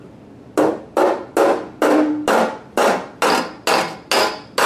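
Hammer blows on a sheet of 521 phosphor bronze held over a leather shoe. After a short pause they come as a steady series of about ten strikes, a little over two a second, each with a brief metallic ring.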